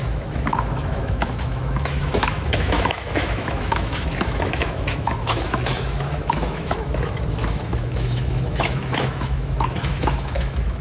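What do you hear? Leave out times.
A one-wall handball rally: repeated sharp smacks at an uneven pace as the small rubber ball is struck by players' hands and rebounds off the concrete wall.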